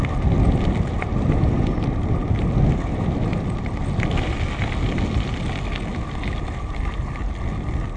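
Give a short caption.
Steady low rumble of a vehicle travelling along a rough, patched asphalt road, with wind on the microphone.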